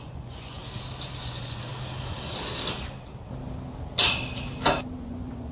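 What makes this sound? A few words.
drill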